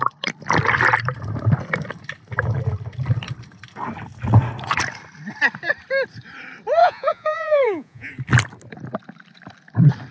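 Water splashing and gurgling around a freediver in the sea, with a few sharp knocks and short muffled wordless vocal sounds about two-thirds of the way through.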